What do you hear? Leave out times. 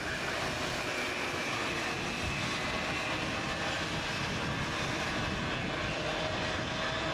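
A pack of Raket two-stroke racing kart engines buzzing as the karts race past, several engine notes rising and falling together.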